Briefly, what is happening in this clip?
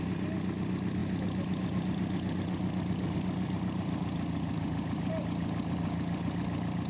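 Stampe SV.4 biplane's piston engine idling steadily with the propeller turning.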